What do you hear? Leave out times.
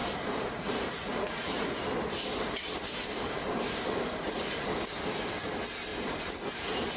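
Steady mechanical noise of running workshop machinery: a continuous hiss with faint, irregular clatter.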